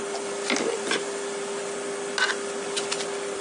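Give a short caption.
A few short plastic clicks and knocks as a car's plastic coolant expansion tank is handled and pulled out of the engine bay.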